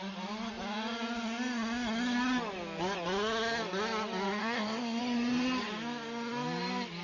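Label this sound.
RC car engine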